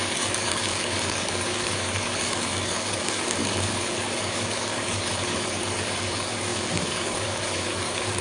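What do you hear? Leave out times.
Chopped ridge gourd, onion and tomato cooking in a nonstick wok, giving a steady simmering hiss as the vegetables stew in the juice they have released.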